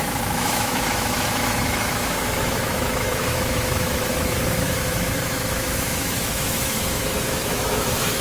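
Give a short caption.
A 2005 Ford Transit short-wheelbase van's diesel engine idling steadily.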